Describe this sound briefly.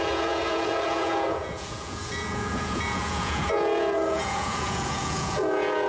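Freight locomotive's multi-note air horn sounding in blasts as the train passes close by.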